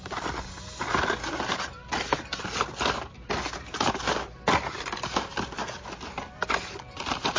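Plastic blister packs of Hot Wheels die-cast cars clacking and crinkling against each other and the cardboard display as a hand flips through them: a run of quick, irregular clicks and rustles.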